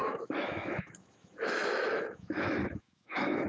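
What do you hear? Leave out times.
Heavy breathing of a man straining through dumbbell Romanian deadlift reps.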